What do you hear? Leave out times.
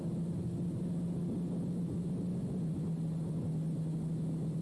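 2006 Suzuki GSX-R1000's inline-four engine through a full carbon/titanium Yoshimura exhaust, running under way at a steady cruise.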